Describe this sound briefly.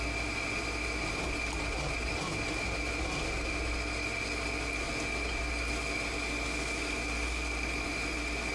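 Plastic spatula scraping soft shea and avocado butter out of a glass bowl, with a few light clicks of spatula and glass, over a steady background hum with a thin high whine.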